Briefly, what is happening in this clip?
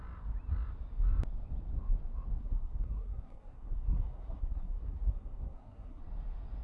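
A knife blade shaving thin curls off a wooden stick in short strokes, under a gusty low rumble of wind on the microphone.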